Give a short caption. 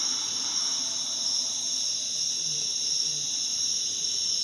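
Chorus of night-singing insects: a continuous high-pitched trilling that holds steady without a break.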